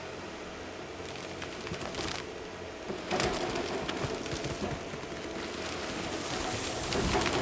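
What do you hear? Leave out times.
Ponsse Ergo harvester at work, its engine and hydraulics running while the harvester head grips and feeds a log through its delimbing knives.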